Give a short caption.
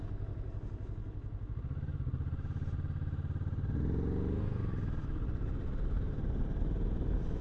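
Motorcycle engine running at road speed with steady wind rush on the mic.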